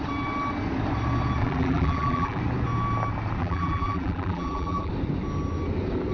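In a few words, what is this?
reversing alarm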